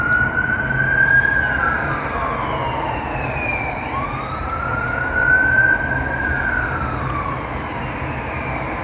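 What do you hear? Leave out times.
Ambulance siren sounding a slow wail.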